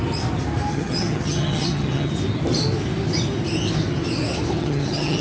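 Many small caged birds chirping, short high calls scattered irregularly over a steady low background rumble.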